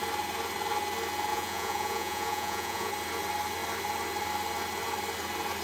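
Electric motor of a stand mixer running steadily with an even whine while it mixes a thin liquid of yeast water, sugar, salt and oil in its stainless bowl. The whine starts to drop in pitch at the very end as the mixer is switched off.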